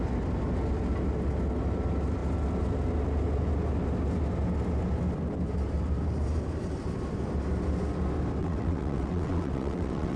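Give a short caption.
EMD F7B diesel locomotive units pulling a passenger train past at close range: a steady diesel engine drone with the wheels rumbling over the rails and a few sharp clicks.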